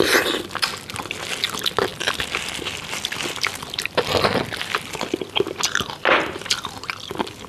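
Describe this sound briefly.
Close-miked eating sounds of braised beef bone marrow: soft wet chewing and mouth smacks with scattered small clicks.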